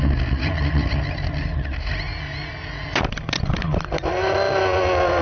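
A 3DR Iris quadcopter falling with its motors shut down, after its two barometers disagreed: a steady rushing noise, then a crash with several sharp impacts about three seconds in. A steady pitched tone follows for about a second and a half, then cuts off suddenly.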